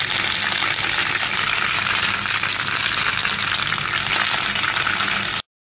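Spaghetti with spinach and shrimp frying in a pan: a steady, dense, crackling sizzle that cuts off suddenly near the end.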